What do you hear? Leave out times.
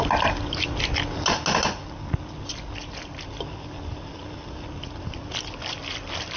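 Macaroni in tomato sauce being stirred and folded with a spatula in a stainless steel pot.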